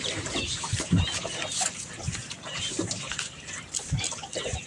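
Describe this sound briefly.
Lake water lapping and slapping against the hull of a small boat under way, in irregular low knocks and splashes.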